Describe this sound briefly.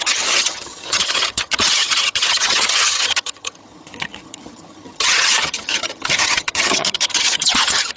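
Polystyrene foam packing inserts and a cardboard box being handled and rubbed together: an irregular run of loud scraping and rustling, broken by a few short pauses.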